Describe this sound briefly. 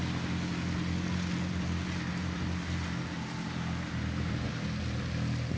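Cars driving slowly past on a wet road: a low engine hum over the hiss of tyres on wet tarmac.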